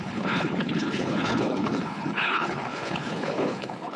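Wind buffeting the microphone over water sloshing around the kayak, with short rushing bursts about once a second.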